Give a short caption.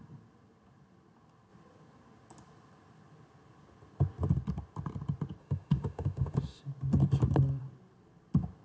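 Typing on a computer keyboard in several bursts of quick keystrokes.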